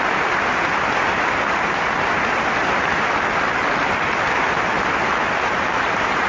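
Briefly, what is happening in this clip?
Concert-hall audience applauding steadily.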